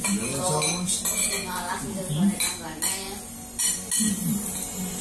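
Spoons and forks clinking against plates and bowls while people eat, with several sharp clinks, the loudest about four seconds in.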